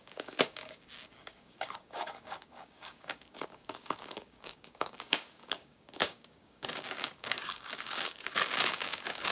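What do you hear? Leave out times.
Crinkly packaging being handled: scattered taps and short rustles.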